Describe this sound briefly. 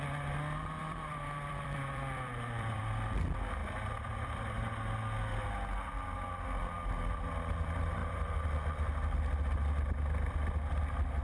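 Rotax Mini Max 125cc two-stroke kart engine heard onboard while racing, its pitch climbing on the straights and falling away into the corners several times over.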